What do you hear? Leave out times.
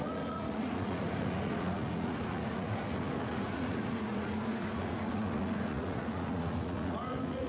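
Several hobby stock race cars running hard around a dirt oval, their engines continuous with pitch rising and falling as they go through the turns.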